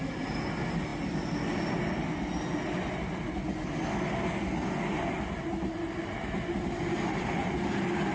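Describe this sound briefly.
A Tobu Tojo Line electric train passing over a level crossing.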